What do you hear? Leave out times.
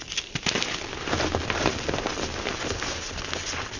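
Hands crumbling and rubbing blocks of reformed gym chalk into powder: dry crunching and gritty rustling, with irregular sharp snaps as pieces break.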